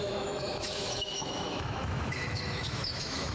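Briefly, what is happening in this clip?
Basketballs bouncing and sneakers squeaking on a wooden sports-hall floor during a team drill, with short knocks and high squeaks overlapping throughout and the hall's echo behind them.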